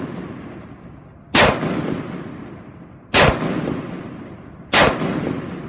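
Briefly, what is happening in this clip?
Semi-automatic fire from an AR-15 rifle converted to external-piston operation with an Osprey 416 kit, shooting 5.56 ammunition.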